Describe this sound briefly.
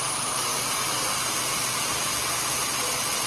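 Electric heat gun running steadily: a constant rush of blown air with a faint low hum.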